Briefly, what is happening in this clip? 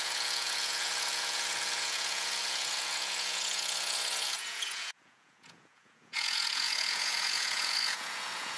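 Handheld power drill running in long steady stretches as workers fasten the wooden station together.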